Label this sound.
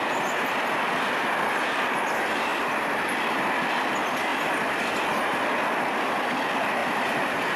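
freight train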